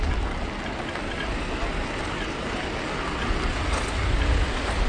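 Steady rainy city street ambience: an even hiss of rain with a low rumble underneath.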